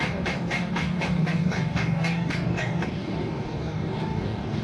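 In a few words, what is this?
tin snips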